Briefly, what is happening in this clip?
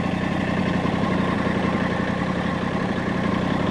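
Massey Ferguson GC1710 compact tractor's three-cylinder diesel engine running steadily under the load of a front-end loader lift.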